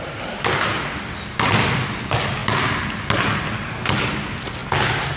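A basketball bouncing on a hardwood gym floor, with sharp impacts roughly once a second and a few softer ones between. Each bounce echoes in the large hall.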